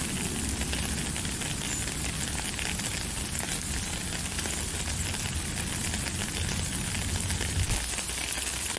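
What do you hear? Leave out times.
Steady rain pattering onto a puddle and a wet stone path, with the sharp ticks of single close drops.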